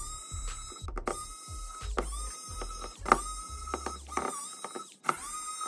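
Electric precision screwdriver whirring in several short runs, stopping and starting as it turns the tiny screws of a phone's board cover, with a click as each run begins.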